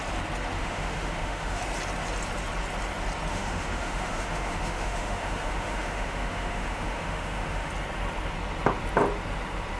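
Pot of squash pieces in oil sizzling steadily on a gas burner as hot water is poured in from a glass. Two short clicks come about nine seconds in.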